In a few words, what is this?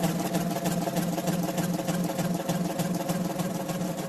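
diesel engine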